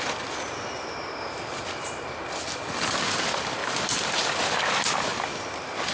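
Crackling and rustling, growing busier from about three seconds in, with a faint thin whistle falling slightly in pitch about half a second in.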